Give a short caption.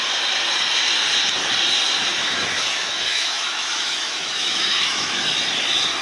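The four GEnx turbofans of a Boeing 747-8 freighter running as it rolls past on the ground: a steady loud rush with almost no metallic whine.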